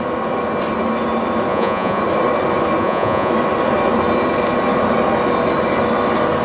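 Steady hum of a stationary 117 series electric train's onboard equipment heard inside the passenger car, with several steady whining tones, growing slowly a little louder, and a few faint clicks.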